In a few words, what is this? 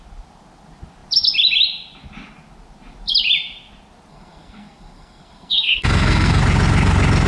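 tractor engine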